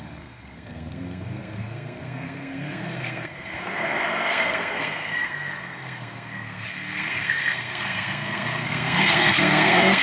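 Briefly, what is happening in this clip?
Subaru Impreza rally car's flat-four engine revving hard through the gears, pitch climbing and dropping at each change.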